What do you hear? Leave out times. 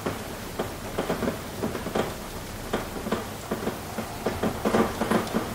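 Soft rain: irregular drops tapping and pattering over a faint hiss.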